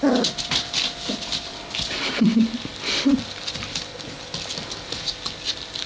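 Puppy being handled up close, giving a few short whines and squeaks in the first half, over the clicking and rustling of fur and handling against the microphone.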